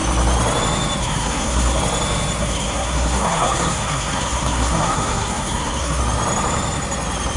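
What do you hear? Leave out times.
Budd RDC 9167's #2 Detroit Diesel engine running just after a cold start, at about freezing after three days unused.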